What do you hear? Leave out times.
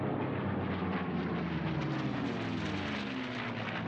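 Several piston-engined propeller racing planes passing low overhead.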